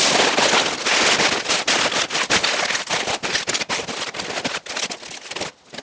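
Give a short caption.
Aluminium foil crinkling and crackling as it is folded and crimped up around a rack of beef ribs into a foil boat.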